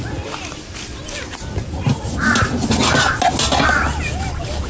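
Birds calling a few times near the middle, mixed with a few sharp clicks and clinks.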